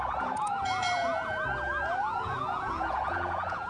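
Several police car sirens sounding at once from a convoy, loud and continuous: fast yelping sweeps layered over slower rising and falling wails.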